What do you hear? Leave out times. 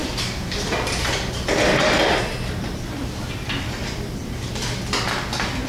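Scattered light clinks, rattles and rustling as hands work at a bicycle's front wheel hub and fork.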